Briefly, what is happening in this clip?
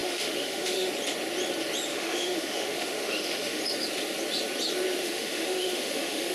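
Outdoor garden ambience: small birds chirping in short, scattered calls over a steady background hiss.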